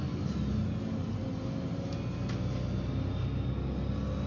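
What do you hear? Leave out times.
Inside a LiAZ-5292.67 compressed-natural-gas city bus under way: a steady engine hum and road noise, with a faint high whine. There are a few light rattles.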